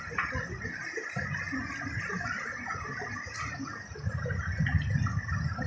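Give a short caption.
Shallow river water rushing over stones, with a few sharp knocks.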